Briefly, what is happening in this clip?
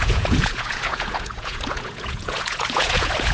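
Shallow water sloshing and splashing underfoot as someone wades, in irregular surges.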